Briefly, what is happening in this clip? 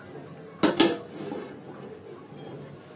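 Steel plate-lid clanking against a metal pot on the stove: a few short, sharp knocks.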